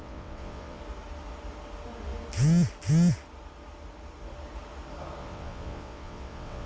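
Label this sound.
hum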